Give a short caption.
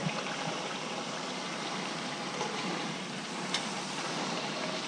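Corn tortilla frying in shallow hot oil in a skillet: a steady, quiet sizzle with a few small pops.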